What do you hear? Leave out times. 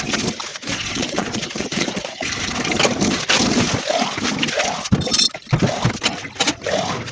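Kitchen tap running into a stainless-steel sink while dishes and a plastic cup are rinsed by hand, with splashing and irregular clinks and knocks of the dishes.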